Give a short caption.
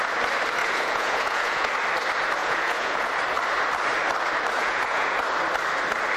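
Crowd applauding: steady, unbroken clapping from many hands that holds the same level throughout.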